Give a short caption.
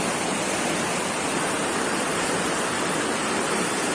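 Fast mountain river rushing over rocks: a steady, loud, even noise of white water.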